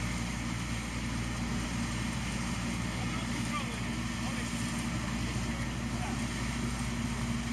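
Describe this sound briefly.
1991 Sampo-Rosenlew 130 combine harvester working through standing winter barley: its diesel engine and threshing machinery drone on at a steady pitch.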